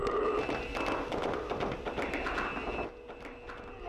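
An electric bell ringing with a rapid, continuous clatter, cutting off about three seconds in.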